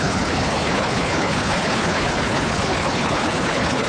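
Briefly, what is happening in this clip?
Steady rushing of heavy rain and running floodwater in a storm.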